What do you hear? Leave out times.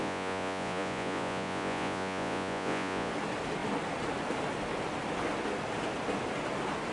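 Rain falling steadily, an even hiss.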